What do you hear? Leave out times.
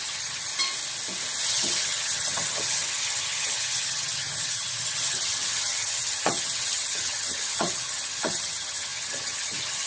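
Goat brain and onions sizzling steadily in hot oil in a pan while a wooden spatula stirs them.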